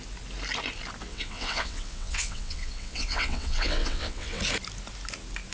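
Close-miked chewing of sushi: soft wet mouth clicks and small crunches, irregular throughout.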